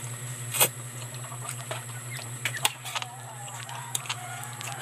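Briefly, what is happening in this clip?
Close-up chewing and mouth sounds of someone eating spaghetti: many small wet clicks and smacks over a steady low hum.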